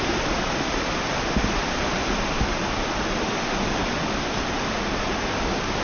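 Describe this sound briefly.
Steady rush of stream water.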